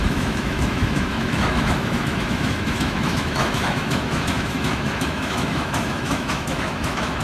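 Freight train of covered hopper wagons rolling past: a steady rumble of steel wheels on the rails, with rapid clicking as the wheels cross rail joints. The sound eases slightly toward the end as the train draws away.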